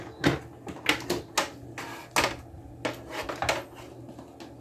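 Irregular sharp clicks and taps, about a dozen spread unevenly, as a power plug and its cord are handled and pushed into a wall socket.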